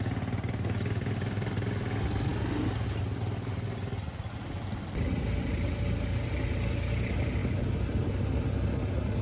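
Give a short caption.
Small motorcycle and motor-tricycle engines running steadily while riding, with road and wind noise.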